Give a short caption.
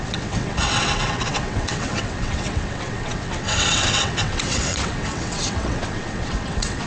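Craft knife blade cutting through patterned paper around a chipboard letter on a glass cutting mat: a few short, scratchy rasping strokes with small ticks of the blade between them.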